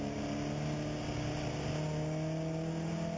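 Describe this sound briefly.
A race car's engine heard from inside its stripped-out cabin, pulling hard and climbing in pitch as it accelerates. The pitch drops suddenly at gear changes and falls more slowly where the driver lifts off. A few sharp knocks come from the car along the way.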